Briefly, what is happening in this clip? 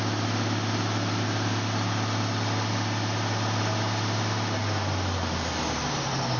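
A Caterpillar C18 twin-turbo diesel power unit running.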